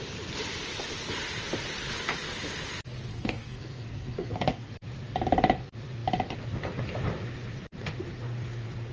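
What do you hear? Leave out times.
Food frying in aluminium pots, with wooden spoons stirring and scraping against the metal and knocking on the rims.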